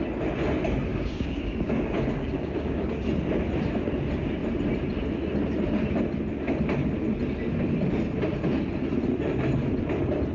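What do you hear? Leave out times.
R160A subway car running through the tunnel, heard from inside the car: a steady loud rumble of wheels on rail with clickety-clack over the rail joints.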